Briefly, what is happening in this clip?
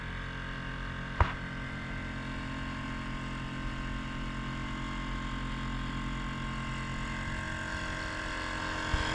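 Small tiller outboard motor running steadily, pushing the boat along.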